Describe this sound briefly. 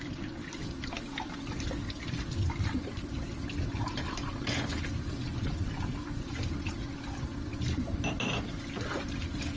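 Steady sound of running water, with several short knocks and clicks scattered through it.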